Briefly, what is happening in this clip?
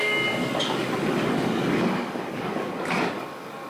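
Passenger sliding doors of a Fukuoka City Subway 2000 series car working at a station stop: steady chime tones that step down in pitch, a few sharp clicks, a rush of sliding noise.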